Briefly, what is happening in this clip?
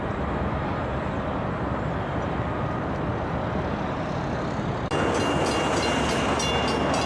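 KLW NZE15B genset switcher locomotive blowing its horn for a grade crossing: two long blasts.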